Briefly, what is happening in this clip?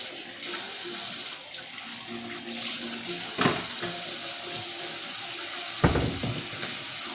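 Kitchen tap running into a stainless steel sink during hand dishwashing.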